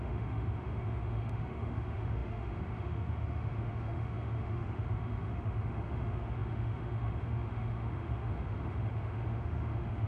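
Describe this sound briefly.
Cabin noise of a Boeing 747-400 taxiing, heard from a window seat over the wing: the Rolls-Royce RB211 engines at low taxi power make a steady low rumble and rush, with a faint steady high whine.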